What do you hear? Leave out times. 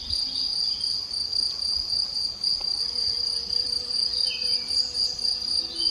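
Grassland insects chirring in a steady, high, continuous trill, with a few short bird chirps over it.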